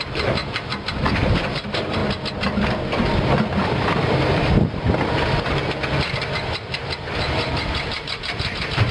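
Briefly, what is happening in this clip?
Kobelco SK200 hydraulic excavator's diesel engine running under working load, its note rising and falling as the boom swings, dumps and digs. Rock clatters against the bucket and into the dump truck's bed.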